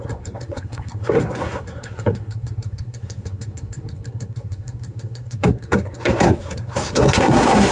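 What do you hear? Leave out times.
A hooked shark thrashing and splashing at the surface beside a small boat.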